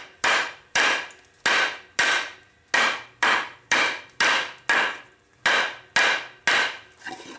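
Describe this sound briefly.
A hand-forged knife, made from a Heller farrier rasp, chopping into a 1x3 softwood board.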